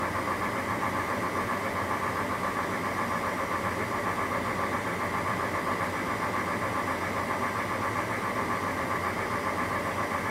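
A steady mechanical hum with a fast, even flutter, unchanging throughout, like a motor running.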